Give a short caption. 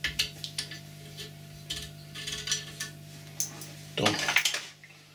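Small metal parts clicking and clinking as a bolt and bearing are handled and fitted onto a steel arm by hand.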